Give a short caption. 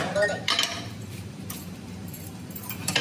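Hammer blows.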